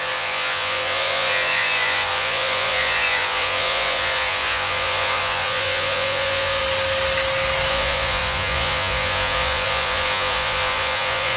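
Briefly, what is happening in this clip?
Angle grinder with an abrasive disc running continuously against a steel knife blade: a steady motor whine that wavers slightly as the disc is pressed on, over a rough grinding hiss.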